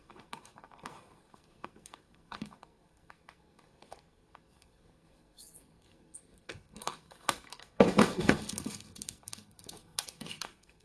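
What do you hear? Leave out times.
Ingco utility knife blade cutting through a hard plastic blister pack: a run of small clicks and crackles.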